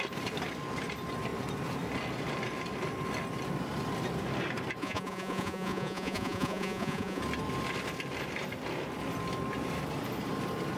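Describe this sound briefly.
Tractor-mounted WMB forest flail mower with two flail heads, its flails spinning and chopping through woody brush and weeds, a dense crashing, splintering noise over the tractor's engine, with a faint steady whine underneath.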